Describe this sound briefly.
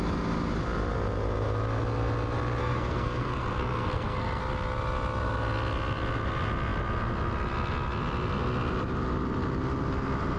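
Onboard sound of a Honda XR250 Tornado's single-cylinder four-stroke engine, run hard around a racetrack, with wind rush. The engine note holds high and dips and climbs again a few times.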